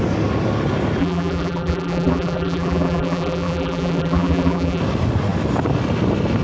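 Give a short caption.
Steady wind rumble on the microphone with a motorcycle running underneath as it rides along the road.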